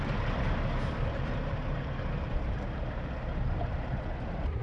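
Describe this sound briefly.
Diesel semi-truck engines running close by: a steady, heavy low rumble.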